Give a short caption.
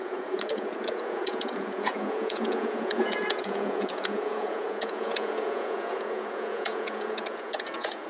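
Typing on a computer keyboard: fast runs of key clicks broken by short pauses.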